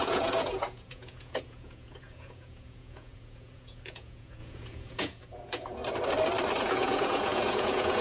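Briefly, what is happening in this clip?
Electric domestic sewing machine stitching a seam.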